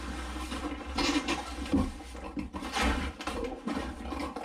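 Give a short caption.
Cardboard box and brown paper wrapping rustling and scraping as a BMX bike is lifted out of its packaging, with irregular knocks and bumps.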